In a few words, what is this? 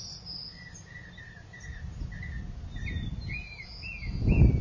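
bird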